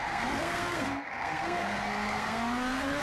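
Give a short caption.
Suzuki GSX-R1000 inline-four engine of a prototype race car restarting.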